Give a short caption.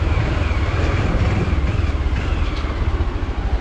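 Motorcycle engine running at low speed and idling, a steady low rumble.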